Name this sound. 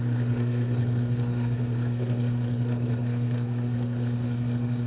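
electric motor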